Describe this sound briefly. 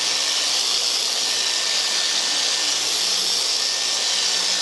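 Steady whirring of detailing power tools, including a dual-action orbital polisher running on the car's paint.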